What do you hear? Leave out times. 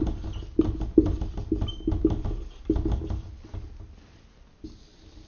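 Dry-erase marker writing on a whiteboard.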